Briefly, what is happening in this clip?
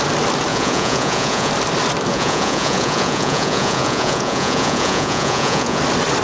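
Torrential summer downpour: heavy rain falling hard and steady on paved ground and roofs, an even hiss that never lets up.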